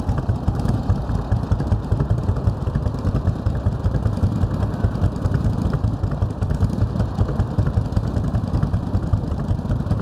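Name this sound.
motorcycle engine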